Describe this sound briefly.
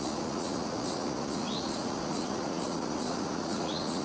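Backyard woodland ambience.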